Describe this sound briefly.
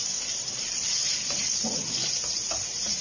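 Chopped garlic dropped into hot cooking oil in a wok, sizzling loudly as soon as it hits.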